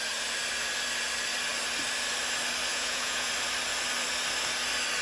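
Heat gun blowing steadily, an even rush of air with a low hum, as it shrinks heat-shrink tubing over a soldered wire joint. A click near the end, after which the blowing dies away.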